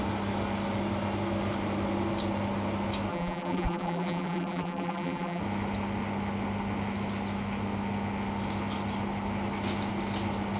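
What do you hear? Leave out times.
Siemens Siwamat iQ front-loading washing machine running mid-wash: a steady motor hum with a noisy wash of water in the drum and faint scattered ticks.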